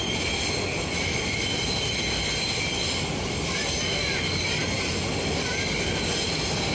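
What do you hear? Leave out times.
Inside an R160 subway car running between stations: the steady rumble of wheels on rail, with a high-pitched squeal of the wheels held over it.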